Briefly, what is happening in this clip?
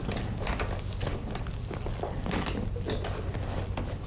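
Small handling noises as a motorcycle seat grab handle is unbolted with an Allen key and worked loose by hand: scattered faint clicks and rustles.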